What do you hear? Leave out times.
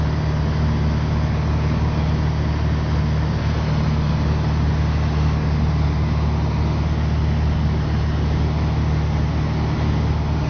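Steady cabin drone of a Piper Dakota's single piston engine and propeller in cruise flight: a loud, even low hum.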